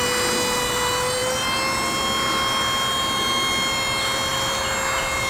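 Hydraulic power system of a truck-mounted aerial work platform whining steadily with a noisy engine rumble beneath, as the boom lifts the bucket; the whine steps slightly up in pitch about a second in.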